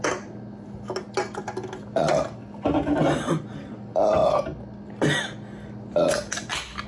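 Several loud burps in a row in the middle, brought on by chugging carbonated Mountain Dew. Sharp clicks of aluminium cans being set down and handled on a glass tabletop come before and after them.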